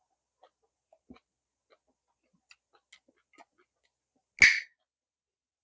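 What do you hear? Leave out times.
Close-up eating sounds: scattered wet chewing and mouth clicks and smacks.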